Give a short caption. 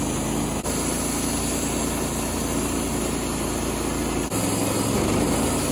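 Wood-Mizer LT15 band sawmill's gas engine running steadily as the band blade saws through a ponderosa pine log.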